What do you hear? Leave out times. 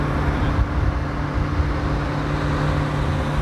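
Engine of a 2JZ inline-six swapped into a Nissan 370Z, heard inside the cabin over road and wind noise, holding a steady note while cruising.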